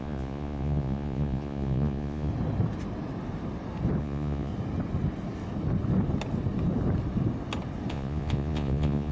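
Low, gusty rumble of wind buffeting the microphone. From about the middle on, a run of light sharp clicks comes about two or three times a second.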